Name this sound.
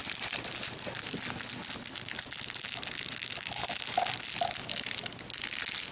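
baby toy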